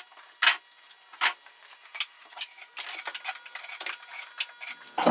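Bar clamps being loosened and taken off a glued-up joint: scattered sharp metallic clicks and clacks, a few every couple of seconds, with a louder burst of noise near the end.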